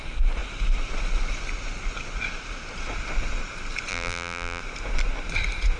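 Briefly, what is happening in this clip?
Handling and movement noise as a sea bass is landed on wet sand.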